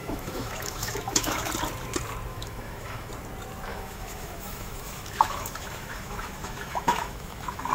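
A cow being hand-milked, heard faintly: irregular squirts and drips of milk into a pail, with scattered light clicks, the sharpest about one and five seconds in.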